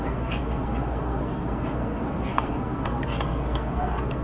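A metal spoon scraping and clinking against a cup while scooping up soft frozen banana-peanut butter smoothie, a few light clicks mostly in the second half, over a steady low hum.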